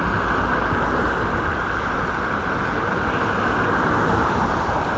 Sound effects > Vehicles
Busy traffic on a wet asphalt road, 20 to 30 meters away. Recorded near an urban highway in near-zero temperature, using the default device microphone of a Samsung Galaxy S20+.